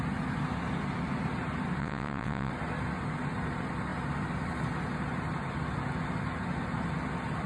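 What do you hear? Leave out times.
Fire engine's diesel engine running steadily at a constant speed, driving the pump that feeds the hose line, with a continuous low hum. Faint voices come through now and then.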